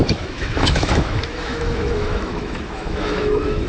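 Mountain bike rolling and landing, with a few sharp knocks in the first second over a steady low rumble of wind and tyres. A faint steady hum joins about one and a half seconds in.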